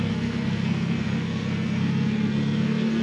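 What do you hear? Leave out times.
Offroad race car's engine idling steadily.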